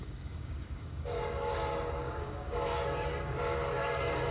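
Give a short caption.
Amtrak Piedmont passenger locomotive approaching and sounding its multi-note air horn, with the diesel engine rumbling underneath.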